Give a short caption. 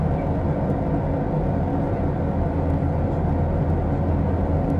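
Steady cabin noise of a jet airliner in flight: a low engine drone and the rush of air past the fuselage, heard from a window seat.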